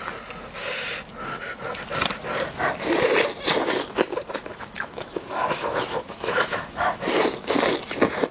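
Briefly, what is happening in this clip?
A whole steamed chicken torn apart by plastic-gloved hands close to the microphone: irregular wet ripping and scraping of skin and meat.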